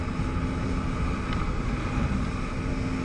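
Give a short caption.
Yamaha WaveRunner personal watercraft running at speed across the water.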